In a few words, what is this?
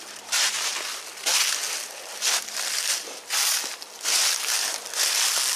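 footsteps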